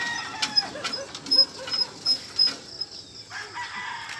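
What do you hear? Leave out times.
Several roosters crowing again and again, their crows often overlapping, with some clucking of chickens.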